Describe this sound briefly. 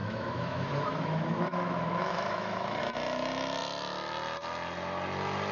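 Jaguar F-Type SVR's supercharged 5.0-litre V8 pulling away and accelerating hard.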